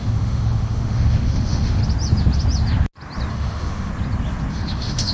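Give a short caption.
Songbirds chirping in quick runs of short, high notes, in several bursts over a low steady rumble on the microphone.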